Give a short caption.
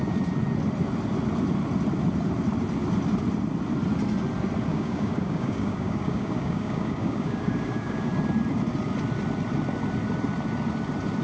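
Engine of an amphibious reed-clearing craft running steadily as it works through the reeds.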